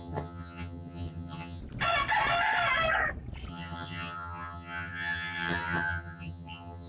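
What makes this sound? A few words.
rooster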